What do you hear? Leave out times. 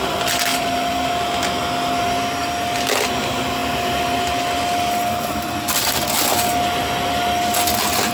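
Vacuum cleaner running with a steady whine that creeps slightly higher in pitch, picking up debris that clicks and rattles through it.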